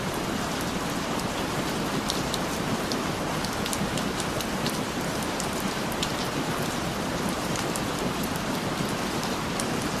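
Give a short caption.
Steady rain: an even hiss with scattered sharp ticks of individual drops.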